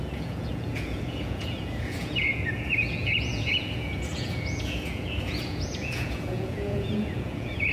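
Bird chirping in quick runs of short high notes from about a second in, over a steady low hum.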